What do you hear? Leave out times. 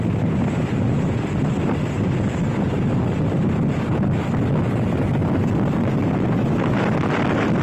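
Steady rumble of a moving passenger train with wind rushing over the microphone, heard from an open carriage window.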